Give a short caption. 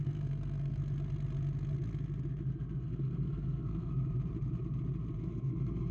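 A 1600-plus horsepower twin-turbo V8 race boat engine, freshly started, running steadily at idle. Its note shifts slightly a few times.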